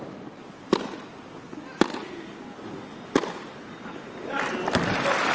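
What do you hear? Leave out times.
Tennis rally on a grass court.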